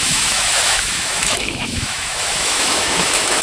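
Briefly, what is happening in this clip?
Wind on the microphone and the rush of the sea alongside a ship under way, heard on its open deck as a steady noise.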